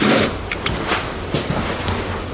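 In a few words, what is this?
sniff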